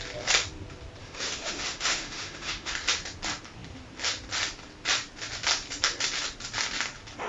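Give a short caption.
5x5 plastic puzzle cube being turned quickly by hand: a fast, irregular run of light plastic clicks and clacks as its layers snap round.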